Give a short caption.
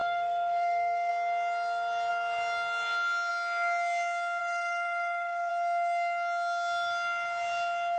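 Federal Signal 2001-SRN rotating tornado siren sounding a steady, unwavering tone during a scheduled test, its loudness swelling and easing slightly as the horn turns.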